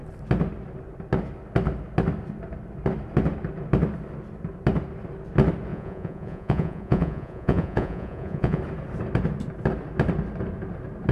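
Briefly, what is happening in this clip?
Fireworks going off.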